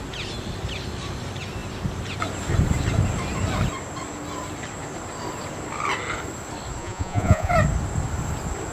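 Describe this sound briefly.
Common gallinules calling.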